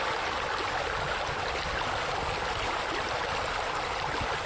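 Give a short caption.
Steady running water, a continuous rushing like a stream, with a low rumble underneath.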